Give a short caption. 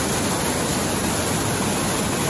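Whitewater cascade rushing steadily over sandstone rock. Three short, high, rising-and-falling calls stand out over it.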